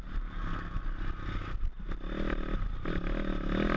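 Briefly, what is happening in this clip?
Motocross bike engine revving up and down over and over as it rides the track, pitch rising and falling with the throttle, along with clattering.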